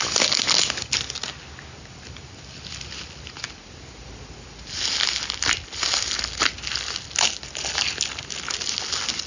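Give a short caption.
Thin plastic wrapper crinkling and tearing as a packet of soft clay is peeled open.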